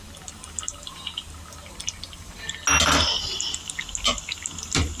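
Thick curd poured from a steel cup onto cooked vegetables in a pan, with faint soft drips and plops. About two and a half seconds in comes one sharp knock with a brief metallic ring, followed by a couple of lighter taps.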